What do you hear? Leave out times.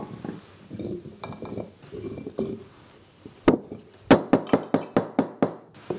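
Firm cured olives dropped by hand into large glass jars, knocking against the glass and against each other.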